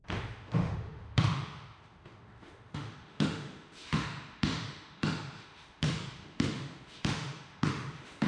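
Basketball bouncing on a concrete court, each bounce ringing off the surrounding brick walls. A few uneven bounces come about half a second in, then steady dribbling at a bounce every half second or so.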